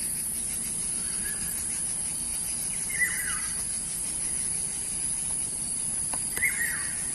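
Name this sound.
bird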